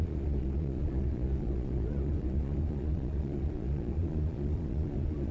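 Boat's engine running with a steady low rumble.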